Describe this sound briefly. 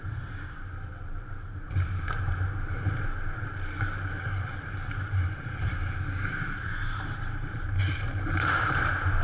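Hockey in an ice arena: skates scraping the ice and sharp clacks of sticks and puck over a steady hum.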